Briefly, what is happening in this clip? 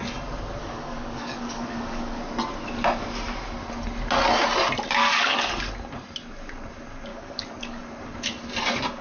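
A long steel ladle stirring and scraping in a large aluminium pot of rice, chicken and water, with repeated metal clinks and sloshing.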